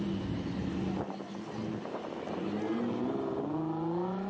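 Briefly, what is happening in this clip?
Sports car engines revving and accelerating away, one car after another. Several rises in engine pitch are heard as the cars pull off.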